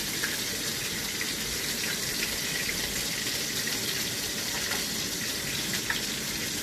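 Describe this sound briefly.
Fish deep-frying in hot oil in an aluminium wok.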